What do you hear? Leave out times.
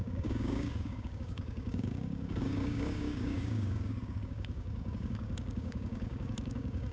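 Single-cylinder dirt bike engine running at low trail speed, with several brief louder surges and clatter and knocks from the bike working over rough ground.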